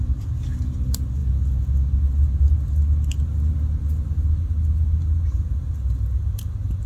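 Outdoor ambience: a steady low rumble with four short, sharp clicks spread through it.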